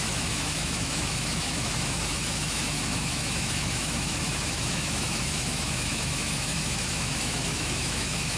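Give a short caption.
A motor running steadily: a low, even hum under a constant hiss, with no change in pitch or level.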